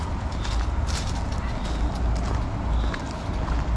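Footsteps of a person walking on a paved path: a run of light clicks about two a second, over a low steady rumble.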